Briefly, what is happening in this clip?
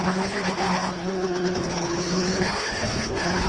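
TM K8 125 cc two-stroke KZ shifter kart engine under hard use, heard on board.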